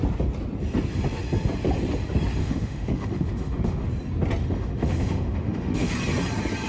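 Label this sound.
train wheels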